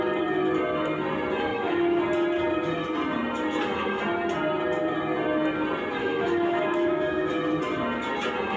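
Bristol Cathedral's ring of eight church bells, a 21 cwt ring tuned to E flat, being rung full circle in change ringing: a steady, continuous stream of overlapping bell strikes, each tone ringing on under the next. Heard from the ringing chamber below the bells.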